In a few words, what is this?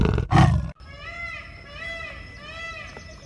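pigeon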